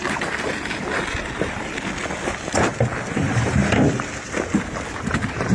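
Pigs chewing and crunching fruit: irregular chomping throughout, with two sharp crunches, the louder about three and a half seconds in.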